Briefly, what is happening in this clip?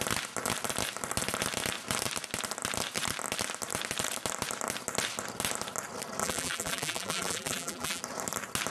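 Ground fountain firework spraying sparks with a dense, rapid crackling.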